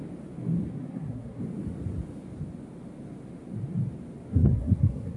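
Low, steady rumbling background noise with no speech, broken about four and a half seconds in by one sharp tap and a few soft knocks.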